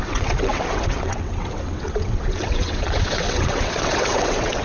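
A hooked fish thrashing and splashing at the surface against rocks, with water lapping, over a steady low rumble. The splashing is densest in the second half.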